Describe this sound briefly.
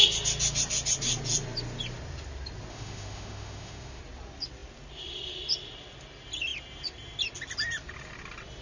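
Young budgerigars chirping in short, scattered calls, some sliding in pitch.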